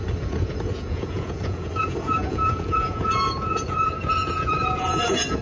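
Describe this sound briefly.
Loaded wagons of a two-foot-gauge sugarcane train rolling past on the rails: a steady low rumble of steel wheels and track. Short high wheel squeals and occasional sharp clicks rise out of it.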